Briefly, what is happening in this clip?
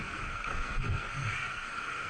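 Whitewater rapids rushing and churning around a creek kayak, picked up by a head-mounted GoPro, with irregular low thumps of water and paddle strokes.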